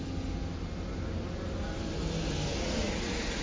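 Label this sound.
excavator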